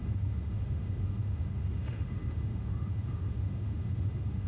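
Steady low in-flight rumble heard inside an aerial-refuelling tanker's boom operator station during refuelling.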